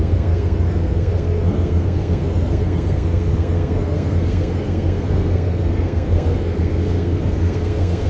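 Cruise ship's machinery running, a steady low rumble, as the ship casts off from the pier.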